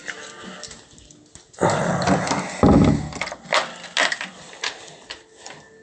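A dog makes a short bout of vocal noise about one and a half to two and a half seconds in, the loudest sound here. It is followed by several sharp clicks and rattles.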